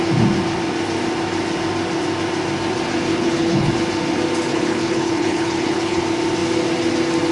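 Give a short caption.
Tehag 6000 kg welding positioner's power tilt drive running: a steady electric motor and gear hum as the table tilts, with a few light knocks and a sharp click.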